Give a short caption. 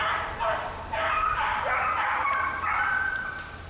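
A pack of beagles baying on a rabbit's trail in a running chase, many voices at once.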